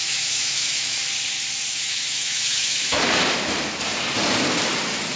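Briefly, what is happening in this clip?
Water pouring and splashing off a row of ice-block cans as it is raised out of the tank, with a faint steady hum.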